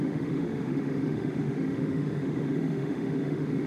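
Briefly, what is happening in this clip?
Steady cabin noise of a Jetstar Airbus airliner in flight during its descent, heard inside the cabin at a window seat: an even, low-pitched drone of engines and airflow that does not change.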